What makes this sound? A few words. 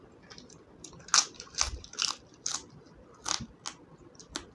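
chewing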